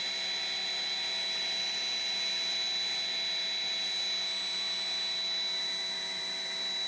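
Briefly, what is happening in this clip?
smarock S10 Pro dual-cup handheld mattress vacuum cleaner motor.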